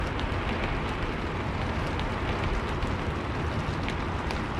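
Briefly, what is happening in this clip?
Steady rain falling: an even hiss with many small, sharp drop ticks scattered through it.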